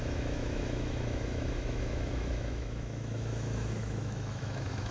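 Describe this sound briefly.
Suzuki KingQuad quad bike's single-cylinder four-stroke engine running under way.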